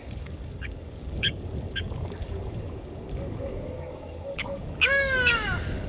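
A bird gives one loud call that falls in pitch, lasting under a second, about five seconds in. Before it come a few short chirps and some soft, short low notes over a steady low background noise.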